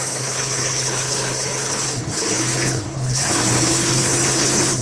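Lifted square-body pickup truck's engine revving under load in a mud hole: it runs steadily, dips and climbs back twice about two and three seconds in, is held higher for a couple of seconds, then eases off near the end.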